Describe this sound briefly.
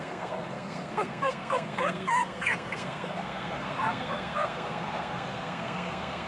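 Young husky-pug cross puppies whimpering in short, high-pitched squeaky cries.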